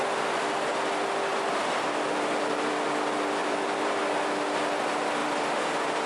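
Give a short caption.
Loud, steady machinery noise of a container ship's engine room: engines, pumps and fans running together, with a few steady hums that come and go.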